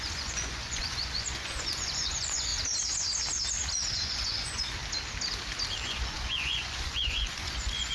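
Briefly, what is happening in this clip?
Small songbirds calling with short, high chirps and twitters that come in scattered clusters, over a steady low background rumble.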